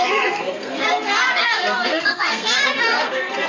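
A room full of kindergarten children talking and calling out over one another in high voices, with no single speaker standing out.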